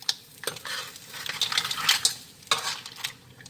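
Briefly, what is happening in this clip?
A cooking utensil scraping and clanking against a pan, in irregular bursts, as a seafood and corn dish is stirred, with a light sizzle underneath.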